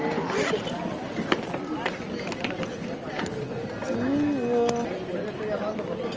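Zipper on a clear plastic pouch pulled open, followed by a few light clicks and rustles of handling, with voices talking in the background.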